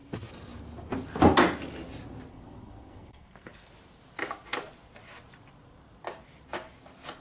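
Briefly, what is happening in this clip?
Hands-on work in a car's engine bay: irregular clicks and knocks of coil-pack connectors, ignition coils and a ratchet being handled on a Honda Civic four-cylinder.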